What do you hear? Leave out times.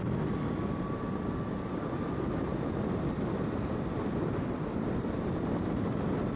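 Motorcycle at road speed: a steady rush of wind, engine and road noise.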